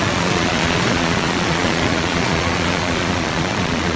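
Steady, even rushing of a nearby waterfall, Trafalgar Falls' falling water heard as constant white-noise-like spray.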